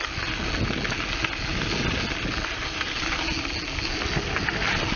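Steady wind rumble on the microphone of a mountain bike being ridden, with the tyres rolling over a dirt trail and a few small rattles.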